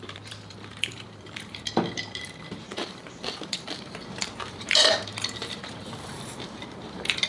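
Spoon and fork clicking and scraping on plates during a meal, with eating sounds. One louder short noise comes about four and a half seconds in.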